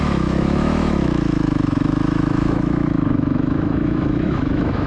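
Single-cylinder dual-sport motorcycle engine running at speed. Its pitch rises and falls over roughly the first second and a half as the throttle is worked, then holds steady.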